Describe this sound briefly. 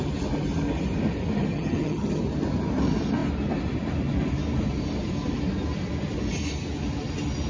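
CSX freight train cars rolling steadily past at close range.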